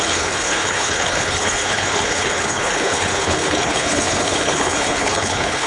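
Steady engine drone, a low hum with a fainter tone above it that sinks slightly in pitch about halfway through.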